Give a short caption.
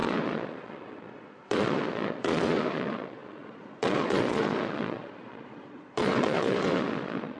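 Skycrafter Raging Inferno firework cake firing.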